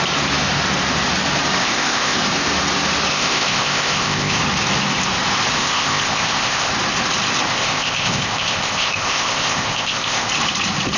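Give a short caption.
Heavy downpour in a thunderstorm: a steady hiss of rain.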